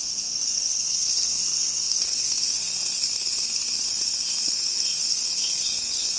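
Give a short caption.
Steady, high-pitched buzzing of a cicada chorus.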